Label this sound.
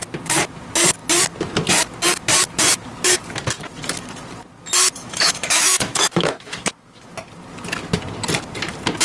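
metal parts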